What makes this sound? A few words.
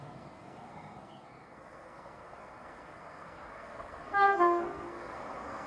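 train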